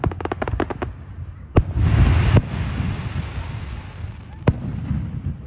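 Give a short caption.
Aerial fireworks display.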